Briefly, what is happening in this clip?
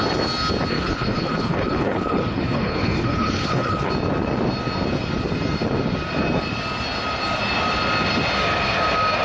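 Harrier jump jet's Rolls-Royce Pegasus engine running as the jet comes in to land.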